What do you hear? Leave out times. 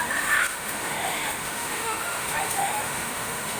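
Steady rain falling on pavement and roofs, a continuous even hiss and patter.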